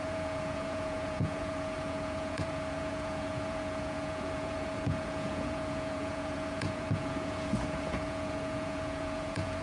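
About seven sharp computer mouse clicks at irregular intervals, two of them close together past the middle, as a text box's settings are adjusted. Under them runs a faint steady two-tone electrical hum.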